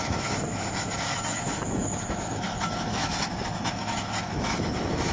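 Motor grader's diesel engine running steadily under load while its rear ripper teeth drag through old compacted road base, with scraping and irregular crackles of breaking earth and stones.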